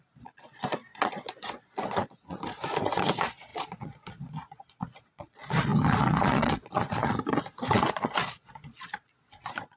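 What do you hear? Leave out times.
A toy blister pack being opened by hand: the plastic bubble crackling and clicking and the cardboard backing tearing.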